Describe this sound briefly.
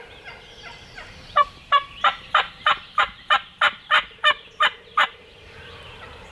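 Turkey calling.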